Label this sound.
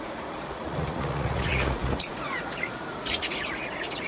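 budgerigar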